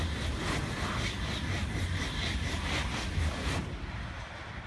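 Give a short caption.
TGV high-speed train passing at speed just below.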